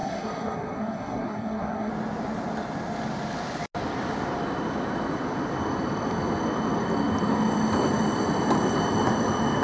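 Midland Metro CAF Urbos 3 tram: a steady electric hum, a momentary gap, then the tram's running sound growing louder as it comes closer, with a high steady whine on top.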